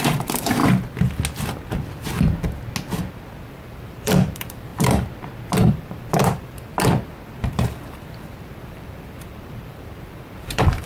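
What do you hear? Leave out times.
Slime being kneaded, poked and stretched by hand: sticky crackling and squelching in bursts.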